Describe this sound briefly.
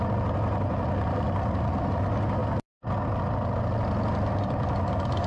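Harley-Davidson V-twin motorcycle engine running at a steady pitch while being ridden.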